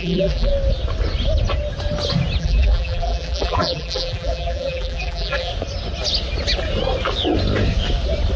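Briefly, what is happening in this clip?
Small birds chirping and calling again and again.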